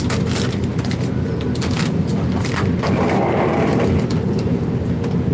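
Plastic coffee sachets crinkling and rustling as they are handled, with scattered small clicks and knocks. The rustle grows louder and denser for about a second from around three seconds in, over a low steady hum.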